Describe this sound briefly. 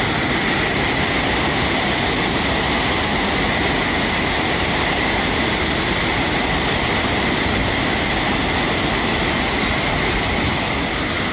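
Small quadcopter drone's propellers running steadily: a high whine in two pitches over a broad rushing noise.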